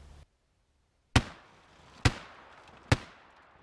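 Remington 870 pump-action 12-gauge shotgun firing rifled slugs into a car door: three loud shots about a second apart, each with a short echoing tail.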